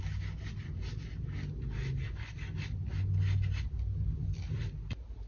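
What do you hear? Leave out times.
Fingers and a makeup sponge spreading wet liquid latex over a styrofoam mannequin head: faint, irregular rubbing and dabbing, over a steady low hum.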